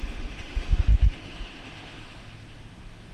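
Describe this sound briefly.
Helicopter flying low overhead.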